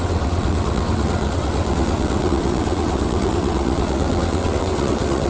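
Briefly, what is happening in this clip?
Triumph Spitfire's four-cylinder engine idling steadily at about 1000 rpm, warming up to temperature after a radiator replacement and coolant refill.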